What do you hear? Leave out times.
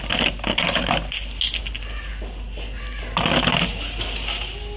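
Clear plastic blister tray crackling and clicking as action figures are pulled out of it and handled, in three bursts of rapid sharp crackles.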